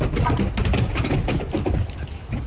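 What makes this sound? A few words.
footsteps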